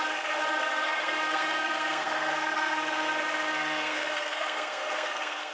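Winch motor running steadily with an even whine, paying out its steel cable as the boat is lowered down the roller ramp.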